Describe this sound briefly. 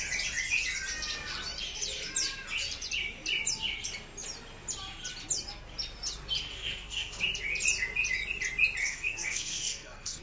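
Young Horsfield's bush lark (branjangan, parva race) singing.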